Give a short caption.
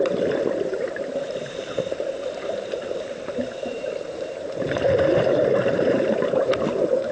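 Underwater rush of water from a strong drift current.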